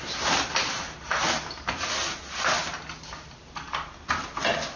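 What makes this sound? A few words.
paint roller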